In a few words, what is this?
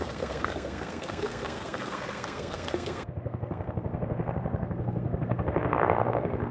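running water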